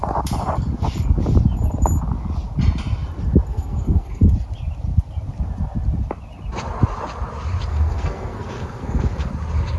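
Irregular knocks and clicks from work on a wooden frame and welded-wire cattle panel. About two-thirds of the way through this gives way to wind buffeting the microphone.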